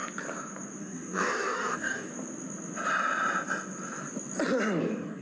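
Crickets trilling in a steady high drone that stops about three-quarters of the way through. Over it come a few short bursts of hissing noise and, near the end, a brief squeal that falls sharply in pitch.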